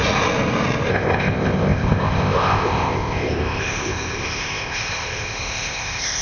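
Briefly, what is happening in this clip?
F/A-18 jet engines running on an aircraft carrier's flight deck.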